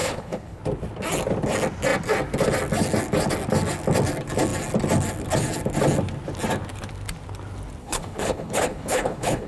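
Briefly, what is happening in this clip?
Hand ratchet and socket clicking in quick runs as the 10 mm bolts holding the window regulator and motor are backed out of the door's inner panel.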